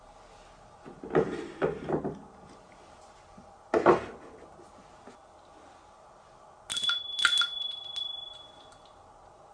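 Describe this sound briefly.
Wooden marble-run track pieces handled and set onto their supports: clusters of hard wooden clacks and knocks.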